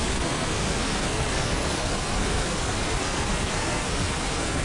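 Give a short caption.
Steady, even hiss with nothing else over it: the background noise of the microphone and recording chain.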